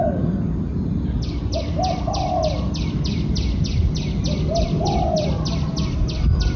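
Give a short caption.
Spotted doves cooing.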